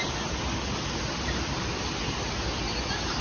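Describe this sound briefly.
Steady rushing outdoor background noise with a deep rumble.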